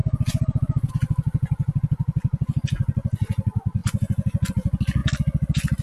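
Bajaj V15 motorcycle's single-cylinder engine running at low revs with a steady chugging beat, about a dozen beats a second, as it rides over a rough dirt track, with sharp rattles and knocks from the bike jolting over the ground every second or so.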